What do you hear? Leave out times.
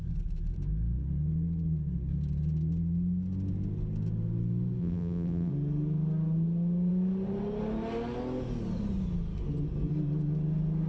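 The 3.0 L V6 of a single-turbo 1997 Mitsubishi 3000GT VR-4 accelerates through the gears, heard from inside the cabin with the window down.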